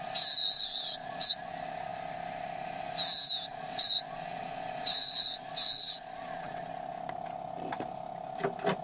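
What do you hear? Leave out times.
Pneumatic engraving handpiece buzzing in short bursts, one burst per cut, as fine fur lines are engraved into a nickel, over a steady machine hum.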